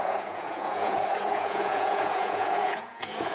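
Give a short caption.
Electric blender motor running steadily as it emulsifies homemade mayonnaise.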